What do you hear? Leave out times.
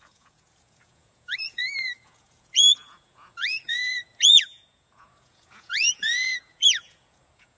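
A flock of domestic ducks calling in short, high-pitched cries, some rising and some falling in pitch, while being chased and herded.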